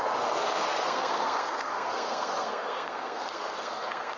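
Steady rushing wind and road noise on the microphone of a camera moving fast, with no clear engine note, slowly getting quieter, and a few faint ticks in the second half.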